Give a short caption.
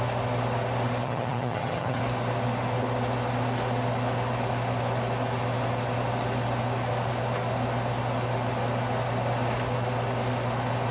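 A steady mechanical hum with a low drone and an even hiss, like a running fan, unchanging throughout. A few faint knife taps on a plastic cutting board as green chili peppers are sliced.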